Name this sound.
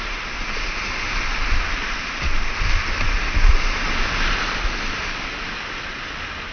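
river rapids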